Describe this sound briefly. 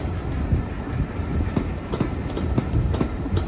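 Heritage passenger coaches rolling past at low speed, their wheels clicking steadily over the rail joints over a low rumble.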